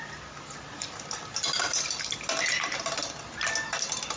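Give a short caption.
Duck eggs being washed by hand in a stainless steel bowl of water: water sloshing.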